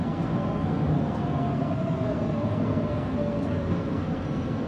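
Interior of a JR Kyushu 817 series 3000 electric train: the whine of its Hitachi IGBT-VVVF inverter and traction motors falls slowly in pitch as the train slows, over a steady rumble of the wheels on the rails.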